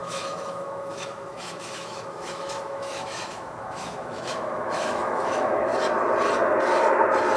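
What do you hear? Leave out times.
Hands rubbing, squeezing and stirring flour in a wooden bowl: repeated dry scratchy rustles.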